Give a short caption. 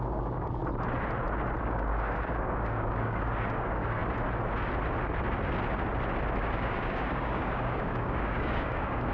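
Wind buffeting the microphone of a camera on a moving bicycle.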